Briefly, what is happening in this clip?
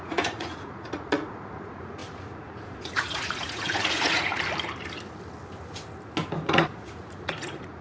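Liquid poured into a stainless steel pot, splashing, in two stretches, with scattered clinks and taps.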